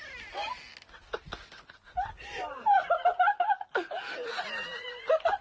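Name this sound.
laughter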